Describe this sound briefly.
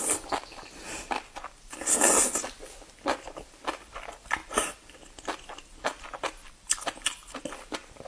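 Close-miked eating of noodles in spicy broth: repeated slurps of the noodles, about seven in all, between wet chewing and mouth clicks.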